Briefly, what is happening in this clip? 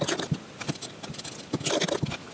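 Small metal parts and hardware being handled, clinking and rattling in three short clusters with scattered single clicks between them.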